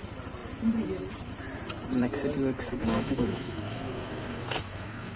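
Steady, high-pitched drone of an insect chorus, with faint distant voices underneath.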